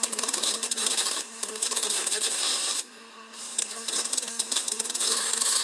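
Air carbon arc gouging on steel: the arc crackles and the compressed-air jet hisses in four spells of about a second and a half, broken by short pauses.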